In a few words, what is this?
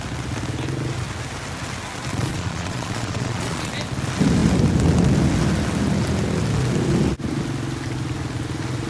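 rain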